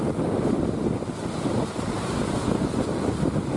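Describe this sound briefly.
Strong wind buffeting the microphone over the rush of breaking surf, a loud, uneven, rumbling roar with no clear pitch.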